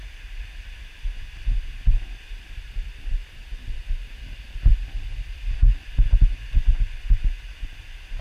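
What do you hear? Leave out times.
Irregular low thumps of wind and handling on a handheld action camera over a steady hiss.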